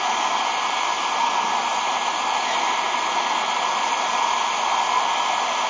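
Hot-air blower running steadily, a constant rush of air with a faint steady whine, warming the vinyl film so it can be stretched.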